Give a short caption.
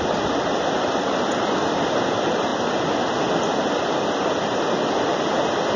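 The Cuyahoga River in flood, its high, fast brown water rushing and churning over the riverbed: a steady, even noise of rushing water.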